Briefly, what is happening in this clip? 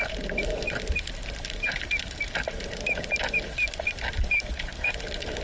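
Underwater sound picked up by a submerged camera.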